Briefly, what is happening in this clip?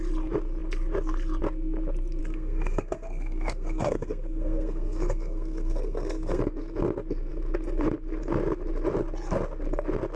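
Frozen ice rings being bitten and chewed close up.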